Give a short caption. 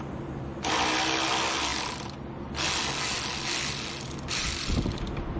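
Power ratchet with a T25 Torx bit run in three bursts, the last one short, backing out the screws of an intake manifold tuning valve. A few light clicks follow.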